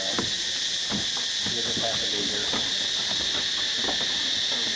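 Loud, steady, high-pitched drone of a forest insect chorus, with people talking faintly beneath it.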